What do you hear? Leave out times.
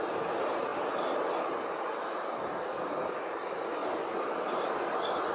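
Handheld hair dryer running steadily, blowing air into an open inkjet printer to clear out dust and debris.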